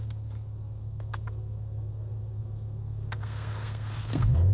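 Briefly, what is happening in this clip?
Audi 3.0T supercharged V6 idling at a stop.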